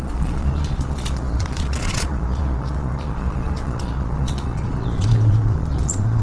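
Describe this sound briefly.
Dove pecking and stepping in scattered birdseed: a scatter of small sharp ticks.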